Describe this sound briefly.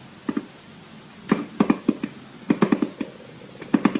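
Kitten batting a plastic cordless phone handset on a wooden floor: clusters of light plastic clicks and taps, in four short bursts.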